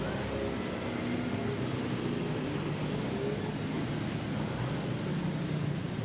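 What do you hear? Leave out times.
Busy city street traffic: a steady wash of vehicle engines and tyres, with a low engine hum held nearby.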